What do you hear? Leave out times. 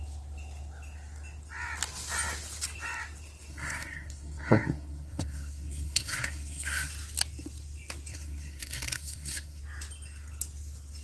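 A crow cawing several times in a row, with a few sharp knocks and clicks as raw green bananas are cut off the bunch with a knife and laid on a plastic cutting board.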